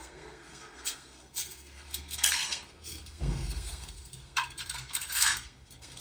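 Dishes and cutlery clinking and clattering at a meal, with scattered sharp clicks and short rustles. A heavy low thump about three seconds in is the loudest sound.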